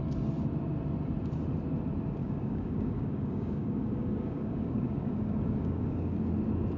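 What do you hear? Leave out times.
Steady road noise of a car driving at highway speed, heard from inside the cabin: a low engine and tyre drone.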